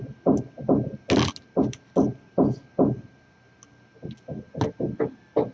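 Hand wire stripper-crimper squeezed again and again to crimp a spade terminal onto a wire: short clacks about three a second, one sharper snap about one and a half seconds in, a brief pause around three seconds, then quicker, lighter clicks.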